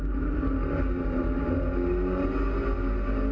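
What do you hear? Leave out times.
Mitsubishi Lancer Evolution X race car's turbocharged four-cylinder engine, heard from inside the cabin at full load on track. Its pitch rises again and again and drops back at each gear change. Steady road and wind noise runs underneath.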